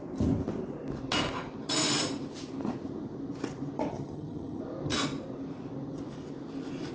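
Kitchen utensils and containers being handled: a few separate clinks and knocks, with a couple of short scraping rustles between them.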